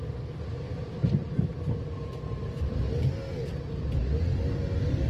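Car driving steadily along a road: constant engine and tyre rumble, with a few light clicks about a second to four seconds in.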